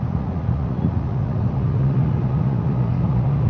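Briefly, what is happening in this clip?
Steady low engine hum of an approaching freight train's diesel locomotives, heard from a distance and slowly growing louder.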